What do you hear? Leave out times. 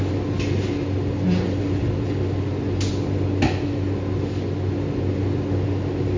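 Steady low electrical hum from a running kitchen appliance, with scattered clicks, knocks and a few short rustling bursts from off-camera handling.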